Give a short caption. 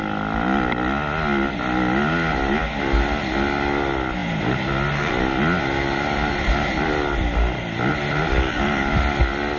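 Yamaha YZ250F's single-cylinder four-stroke dirt bike engine, revving up and dropping back again and again as the throttle is opened and closed, its pitch rising and falling many times.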